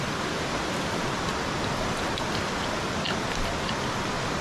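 Rocky mountain trout stream flowing through riffles: a steady rush of water, with a few faint short high ticks in the middle.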